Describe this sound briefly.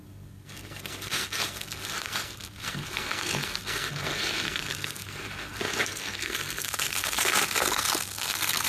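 Soap-lathered car sponge being squeezed and torn apart by hand: wet, crackling tearing with many small sharp crackles.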